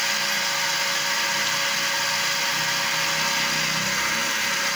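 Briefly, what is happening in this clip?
Vertical key-cutting machine running, its motor-driven cutter milling a metal key blank to copy a key.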